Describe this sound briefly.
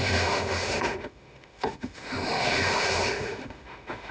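Hand plane shaving a wooden chopstick blank with the grain, the correct direction to avoid tear-out.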